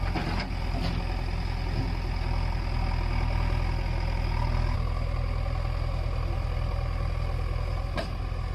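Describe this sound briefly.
Heavy diesel engine idling steadily, a deep even hum with no revving.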